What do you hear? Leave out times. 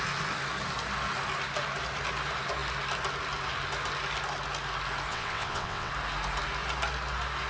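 Model freight train of tank wagons rolling along model railway track: a steady rolling rush of wheels on rail with scattered small clicks and a low steady hum.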